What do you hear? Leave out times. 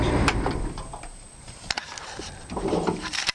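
Freshly rebuilt 1965 Ford 352 V-8 running steadily, heard from inside the car's cabin.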